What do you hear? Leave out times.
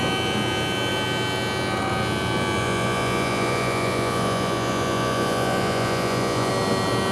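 Jointer running, with a steady motor and cutterhead hum.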